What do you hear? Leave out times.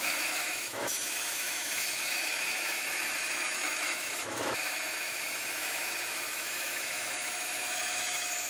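Bandsaw running and cutting through the steel of a forged W2 knife blank to trim its profile, a steady saw noise with the blade rasping through the metal. The sound changes abruptly several times.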